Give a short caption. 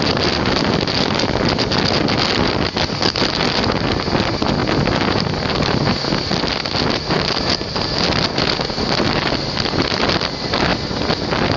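Wind buffeting the microphone of a camera on a moving motorcycle, over the steady low hum of the bike's engine.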